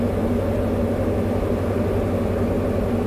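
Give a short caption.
Diamond DA40 light aircraft's piston engine and propeller droning steadily as heard in the cabin.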